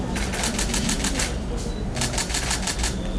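Camera shutters firing in two rapid bursts of quick clicks, each lasting about a second, with a low murmur of voices beneath.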